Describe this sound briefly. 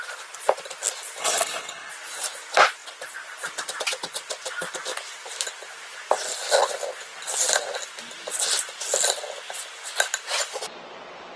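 Utensil scraping and clicking in a bowl as the crumbly rhubarb-crisp topping mixture (butter, oats, brown sugar, flour) is mixed.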